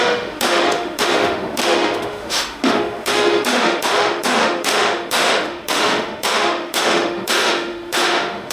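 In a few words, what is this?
hammer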